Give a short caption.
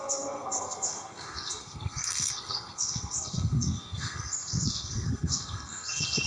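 Small birds chirping in quick, repeated short calls.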